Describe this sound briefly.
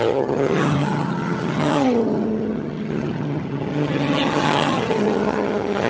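Several racing cars passing one after another at speed, their engines' pitch dropping as each one goes by. The passes overlap.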